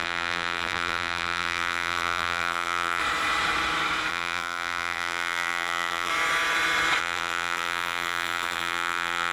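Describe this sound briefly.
Several 50 cc Kymco racing scooters running flat out in a pack, close up from a helmet camera. Their engine notes rise and fall as the riders ease off for corners and open the throttle again, several pitches overlapping as they race side by side.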